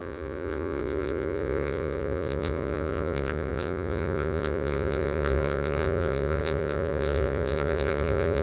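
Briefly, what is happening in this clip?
Honda CB650F inline-four engine running at a steady cruise.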